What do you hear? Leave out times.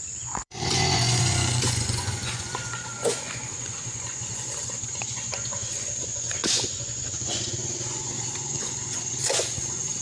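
Axe chopping into oil palm fruit bunches.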